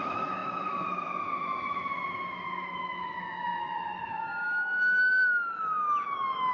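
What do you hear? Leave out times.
Emergency vehicle sirens on responding fire apparatus and an ambulance. A wail siren rises and falls in long sweeps, each cycle climbing fast and falling slowly.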